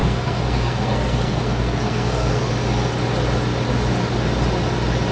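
Rain chamber running: a steady low hum from its water pump under the even hiss of falling and dripping water.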